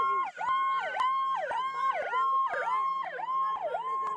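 Police car sirens: one yelping in quick dips about twice a second, with a second siren's slow rising wail over it.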